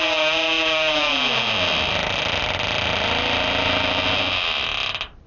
Krügerstraße, Mannheim, Deutschland - Favourite Door A1
First of my three favourite doors. Creaky hinges of a large metal door recorded with two AKG C 411 contact microphones placed on different parts of the door near the hinges Creaky hinges of a large metal door recorded with two AKG C 411 contact microphones placed on different parts of the door near the hinges and a Sound Devices 702 Field recorder.
Baden-Württemberg, Deutschland, 30 July 2021